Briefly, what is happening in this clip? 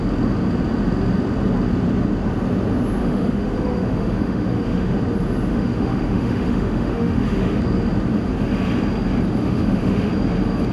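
Diesel engines of an excavator and dump truck running with a steady low hum.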